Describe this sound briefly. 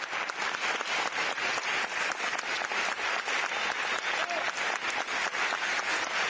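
Audience applauding: dense, steady clapping that runs on without a break.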